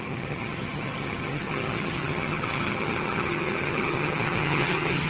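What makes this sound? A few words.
bus engine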